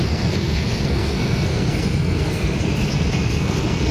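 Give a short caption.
Freight train of open steel box wagons passing close by at speed. The wheels and wagons on the rails give a loud, steady rumble that stays even throughout.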